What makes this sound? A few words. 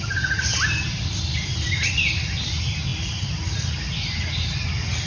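birds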